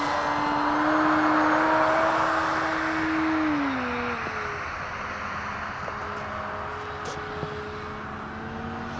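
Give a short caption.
Electric motor and propeller of a high-wing RC airplane in flight, a pitched whine with a rushing hiss.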